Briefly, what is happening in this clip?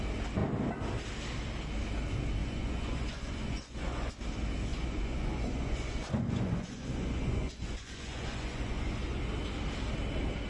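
Loud, steady machinery din of a sheet-metal stamping press shop, with a few brief dips in level.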